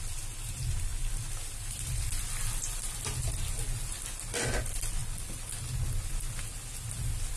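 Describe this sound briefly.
Aloo-gobhi tikkis shallow-frying in hot oil in a kadhai: steady sizzling with scattered crackling pops.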